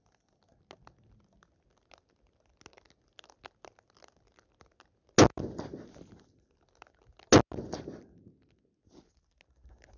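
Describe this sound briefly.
Thompson/Center Compass .308 bolt-action rifle firing several spaced shots, each a sharp report with a short tail. Between the shots come sharp clicks and clacks as the bolt is worked.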